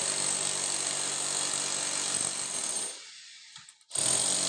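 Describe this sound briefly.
Handheld electric demolition hammer chipping through a concrete slab to open a way for a 2-inch pipe. It runs loud and steady in four stretches, with short breaks between them.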